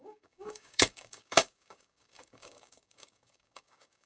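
Clear plastic shrink wrap being torn and crinkled off a sealed trading-card hobby box, with scattered crackles and two sharp, louder crackles about a second in and half a second later.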